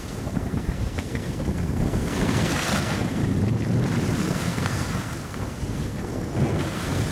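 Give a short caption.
Wind buffeting the microphone during a downhill ski run, a heavy gusty rumble.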